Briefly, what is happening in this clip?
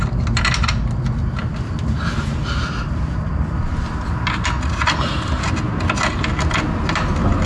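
Metal clicks and clinks of a socket, extension and wrench working the bolts of a steering box adapter plate on the truck frame.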